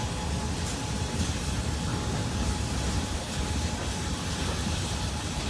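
Freight train's hopper wagons rolling slowly past at close range as the train departs: a steady low rumble of wheels on rail. A faint thin whine runs through most of it, and there are a couple of faint clicks about half a second in.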